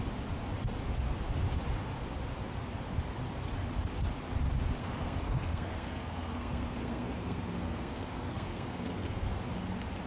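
Insects chirring in a steady, even high drone, with a few low thumps in the first half.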